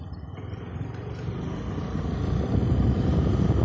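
A two-wheeler's engine with road and wind noise while riding, a low rumble that grows steadily louder.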